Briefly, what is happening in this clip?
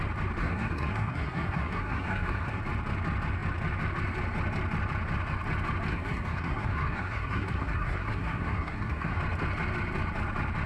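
30 hp outboard motor running steadily.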